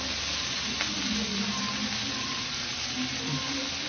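Masala-coated fish pieces shallow-frying in oil in a non-stick pan, sizzling steadily.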